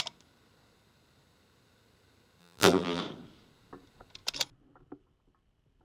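A Tikka bolt-action rifle fires once, about three seconds in, a sharp report with a short fading echo. About a second later comes a quick run of small metallic clicks as the bolt is cycled. A few similar clicks follow the tail of an earlier shot at the very start.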